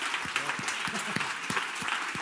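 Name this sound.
applause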